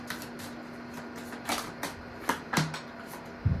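A tarot deck being shuffled by hand: a string of soft, short card flicks and snaps at irregular intervals.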